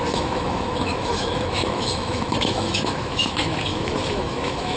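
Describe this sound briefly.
Tennis balls struck by rackets in doubles play.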